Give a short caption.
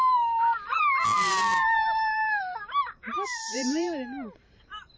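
A dog howling together with people howling in imitation.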